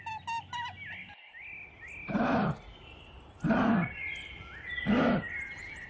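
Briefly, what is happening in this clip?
Birds calling, in several short cuts. First comes twittering.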